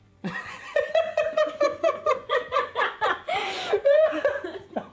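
A person laughing hard, starting about half a second in: a fast run of repeated ha-ha pulses with a gasping in-breath partway through.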